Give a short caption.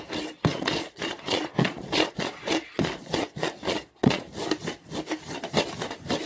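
Five dice rattling and clicking inside a plastic cup swirled across a hard tabletop to stack them.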